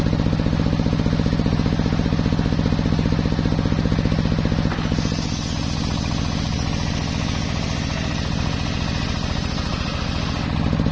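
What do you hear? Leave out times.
Homemade circular sawmill's large blade ripping a teak log.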